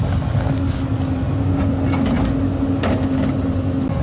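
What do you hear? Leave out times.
Hyundai crawler excavator's diesel engine running steadily while the machine digs into a dirt hillside. Occasional sharp knocks and clatters from the bucket working soil and rock.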